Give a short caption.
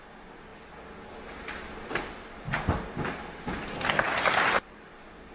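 Snooker balls and cue clicking on the table during a break: a few separate sharp knocks as the cue strikes the cue ball and the balls meet, over low arena background.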